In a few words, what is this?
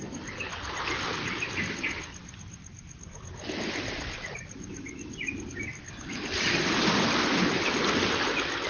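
ocean waves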